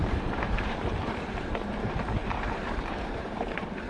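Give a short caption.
Riding noise from an enduro e-bike on a trail: wind buffeting the microphone over the rumble of the tyres, with scattered small clicks and knocks.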